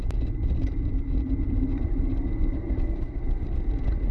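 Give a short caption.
A 1990 Mazda Miata's 1.6-litre four-cylinder engine driven hard on an autocross run, heard from inside the open cockpit.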